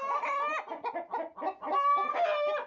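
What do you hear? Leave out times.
A flock of hens clucking loudly and without pause, many calls overlapping one another in a constant chorus.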